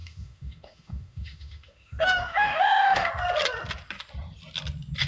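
A rooster crowing once, a pitched call of about two seconds that starts about two seconds in, held and then falling away at the end.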